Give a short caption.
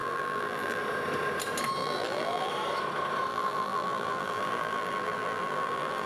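Lodge & Shipley engine lathe running steadily, its gearing giving a constant whine over a mechanical hum.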